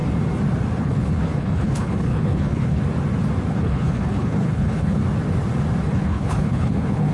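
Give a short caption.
Steady cabin noise of a Boeing 747-400 in cruise: a constant low rumble of engines and airflow.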